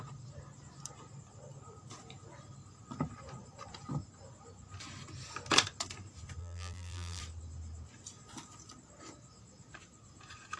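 Cardboard pieces being pulled out of a cardboard box model of a computer case: scattered rustles, scrapes and light knocks, the sharpest knock about five and a half seconds in.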